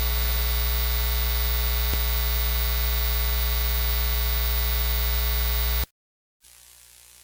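Steady low electrical buzz with many even overtones, like mains hum in the audio line. It cuts off suddenly near the end.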